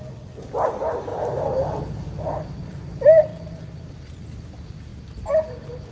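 An animal's short, sharp, pitched calls, four of them spaced a second or more apart, each rising and quickly falling.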